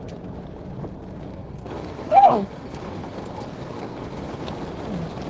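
Steady hiss inside a car cabin, with a woman's single short "oh" about two seconds in, the loudest sound, as she tastes a corn dog.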